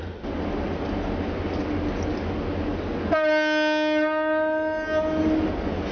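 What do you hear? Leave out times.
Diesel locomotive idling with a low, steady rumble.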